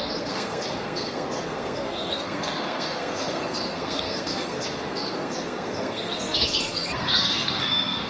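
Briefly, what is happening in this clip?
Small songbirds chirping and twittering in short bursts.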